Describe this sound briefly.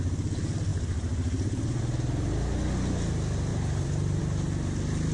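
Kawasaki Brute Force 750 quad's V-twin engine running under the rider.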